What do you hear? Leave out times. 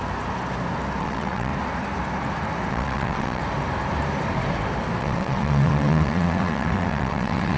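Steady road traffic noise with vehicle engines passing, growing gradually louder.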